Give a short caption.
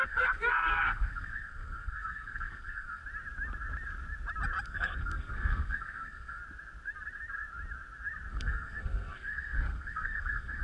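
Dense, continuous chorus of snow goose calls, steady throughout.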